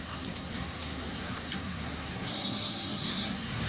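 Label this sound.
engine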